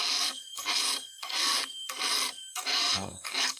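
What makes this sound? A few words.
chainsaw file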